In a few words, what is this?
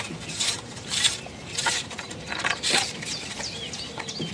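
fishing pole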